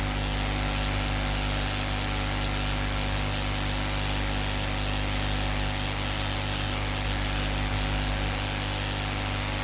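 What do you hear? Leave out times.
Steady electrical hum with a constant hiss under it: mains hum and recording noise, with no other sound.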